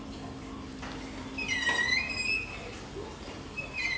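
Hilti SFC 22-A brushed cordless drill boring a 22 mm auger bit into a log, heard faintly. Its motor whine dips in pitch about two seconds in and then recovers as the drill labours under the load.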